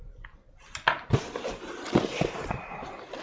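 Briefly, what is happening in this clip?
Cardboard shipping box being opened by hand: its flaps are folded back with rustling and scraping, and a few sharp knocks of cardboard.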